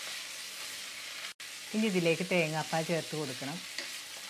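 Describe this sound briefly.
Chicken and onions sizzling in oil in an open pressure cooker while potato and carrot pieces go in and the mix is stirred, under a voice talking in stretches with short pauses.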